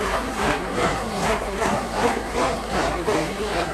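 Handheld torch flame hissing as it is swept back and forth over wet poured acrylic paint to pop surface bubbles. The hiss swells and fades in regular strokes, about three a second.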